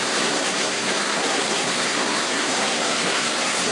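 A small woodland creek running: a steady rush of flowing water.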